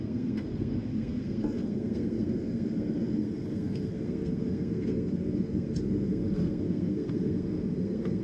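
A steady low rumble of background noise at an even level, with a few faint clicks and taps scattered through it.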